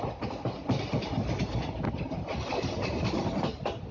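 Train wheels clattering over the rails, heard from inside a moving passenger coach: a steady rumble with frequent sharp clicks, and a louder rush of clatter near the end.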